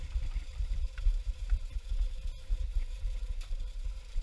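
Uneven low rumble and buffeting in the cab of the 15-inch-gauge steam locomotive Green Goddess, with a faint steady tone and a few light ticks over it.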